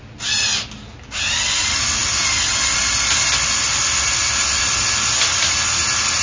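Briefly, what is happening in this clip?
Small Lego Technic electric motors whirring through their gearing as the RC hooklift's arm swings and folds down.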